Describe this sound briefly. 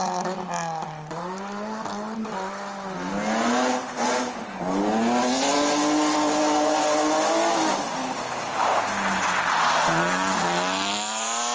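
Slalom race cars driven flat out, engines revving high and dropping again and again as they change gear, with tyres skidding on loose gravel.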